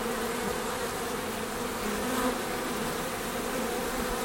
Soundscapes > Nature
In the bee box1 - swarm of bees stereo
Very close to the beehive... Only got one stitch :-) "sum, sum, sum" Some birds in the background.